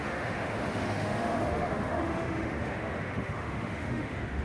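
Road traffic passing close by on a busy multi-lane road: cars, pickups and a truck driving past, heard as a steady noise with no pauses.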